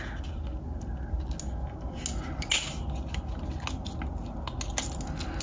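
Hands handling rolls of washi tape and a paper card: soft rustling with a few light clicks, one sharper click near the middle.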